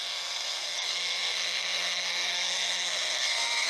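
DeWalt DCG416VSB 20V brushless variable-speed angle grinder running with no load. Its whine drops to a low speed and holds steady, then climbs in steps near the end as the speed is turned up.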